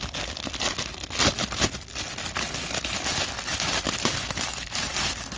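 Thin clear plastic bag crinkling and rustling in irregular crackles as hands work a plastic toy train out of it.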